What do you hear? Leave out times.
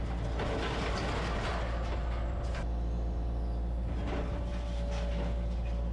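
Yanmar mini excavator's diesel engine running steadily while its bucket crushes and scrapes crumpled sheet-steel scrap, packing it into a scrap trailer. The metal crunching comes in irregular bursts.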